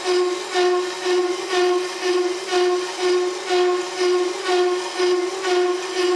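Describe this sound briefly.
Six-inch straight-tooth slitting saw on a Kearney & Trecker No. 3H horizontal mill cutting through a cast iron bar, making a steady whistling tone that pulses in a regular rhythm. The noise is vibration, a harmonic set up by the full-width straight-tooth cutter rubbing its sides in the deep cut.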